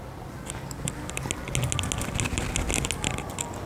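A metal tube cutting a disc out of modelling clay on a wooden tabletop: a quick run of small sharp clicks and taps, starting about one and a half seconds in and lasting under two seconds.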